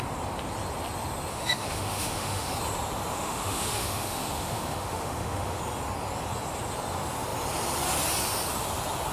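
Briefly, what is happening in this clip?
Steady hiss of a small toy quadcopter's propellers in flight, swelling and easing a little.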